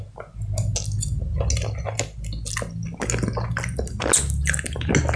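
Close-up wet chewing and lip smacking of a mouthful of penne in creamy Alfredo sauce, with many short squishy clicks, and one sharper click about four seconds in.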